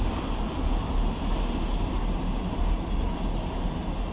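Loaded container flatcars of a freight train rolling past during shunting: a steady low rumble of wheels on rails.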